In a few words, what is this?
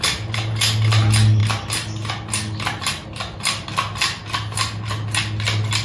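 mechanism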